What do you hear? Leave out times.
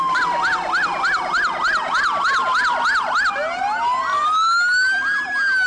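Several police sirens on sheriff's patrol cars sounding at once, overlapping one another. Slow rising-and-falling wails alternate with stretches of fast yelping warble.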